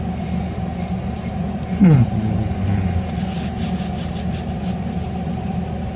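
Steady low hum of room noise, with one short vocal sound falling in pitch about two seconds in, and a few faint rapid ticks a little later.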